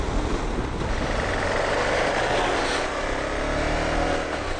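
KTM 390 Adventure's single-cylinder engine running steadily under way, with road and wind noise around it.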